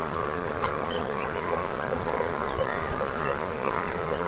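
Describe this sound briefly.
A flock of demoiselle cranes calling, a steady dense chorus of many overlapping calls, with scattered high chirps of small birds over it.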